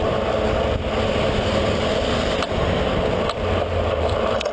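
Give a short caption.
Wind rushing over the microphone of a bike-mounted camera while cycling, mixed with tyre rolling noise and road traffic. It is a loud, steady rush with uneven low buffeting, cutting out briefly a few times.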